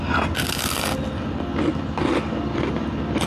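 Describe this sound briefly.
Eating sounds at a meal: scattered light clicks and taps of cutlery on a plate and chewing.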